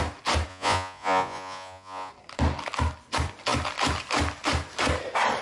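Chef's knife finely slicing iceberg lettuce on a chopping board in steady, even strokes, about three a second, with a brief pause about two seconds in.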